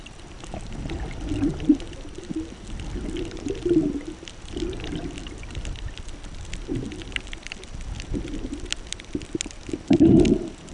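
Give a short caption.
Scuba diver's exhaled bubbles from the regulator, heard underwater.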